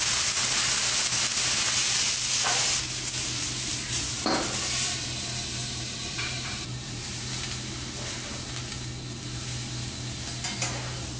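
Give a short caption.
Halved lobster tails sizzling on a hot teppanyaki steel griddle.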